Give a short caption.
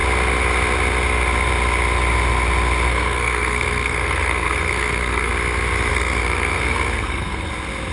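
Paramotor trike engine and propeller running in flight, with wind rumble on the microphone. The engine note rises early on as the throttle opens.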